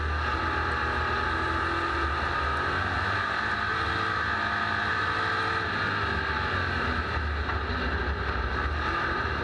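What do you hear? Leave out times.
Street stock race car's engine running hard at race speed, heard from inside the car, its pitch rising and falling gently as the driver works the throttle through the turns. Loud and steady.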